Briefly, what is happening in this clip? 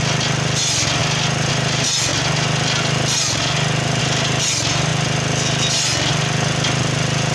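Petrol-engine-driven circular firewood saw with a carbide-tipped blade cutting acacia logs.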